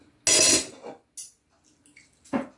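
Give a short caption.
Metal fork and spoon clinking and scraping on a ceramic dinner plate.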